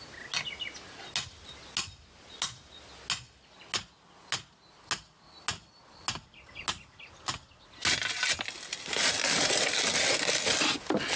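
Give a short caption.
Cordless drill running in short bursts as screws are driven out of old wooden deck boards, one run spinning up in pitch.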